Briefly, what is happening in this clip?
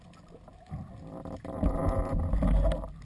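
Underwater water noise on a camera housing as a spearfisher swims up toward the surface.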